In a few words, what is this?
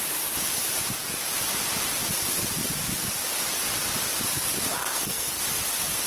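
wind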